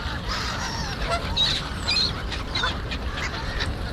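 Waterbirds calling on open water: a scatter of short calls that bend in pitch, loudest about one and a half and two seconds in, over a steady low rumble.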